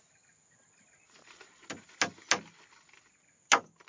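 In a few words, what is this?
wood striking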